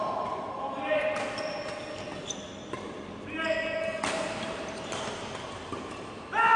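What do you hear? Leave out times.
A badminton rally on an indoor court: sharp racket strikes on the shuttlecock and short squeaks of sports shoes on the hall floor, with voices echoing in the large hall.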